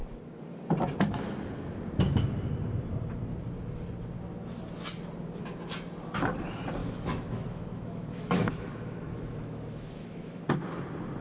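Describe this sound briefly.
Irregular knocks and clatter of hammer blows and timber on pipe formwork, a dozen or so strikes spaced unevenly, over a steady low hum.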